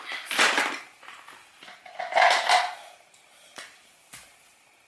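Short handling noises: a rustle at the start and another about two seconds in, then two faint clicks.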